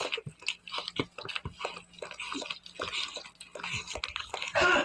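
Wet, irregular clicking and smacking from a mother dog licking at her newborn puppy and its birth sac during whelping. About four and a half seconds in, a short louder sound falling in pitch.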